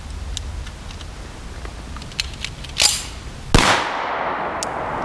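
A few light metallic clicks, then two sharp loud reports from a Colt Government model pistol less than a second apart, the second the loudest and trailing off in a long echo.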